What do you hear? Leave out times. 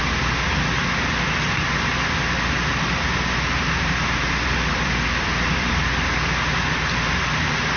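Steady room hiss with no speech.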